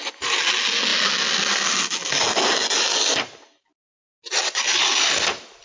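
Freshly sharpened pocket knife blade, a Benchmade Bailout reprofiled to a drop point, slicing through a glossy magazine page: a paper-cutting test of the new edge. One long slicing stretch of about three seconds, then a second, shorter cut past the middle; the cut is smooth.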